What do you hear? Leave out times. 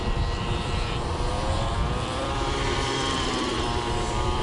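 Several small two-stroke moped engines running together at varying revs, their pitches rising and falling against one another over a low rumble.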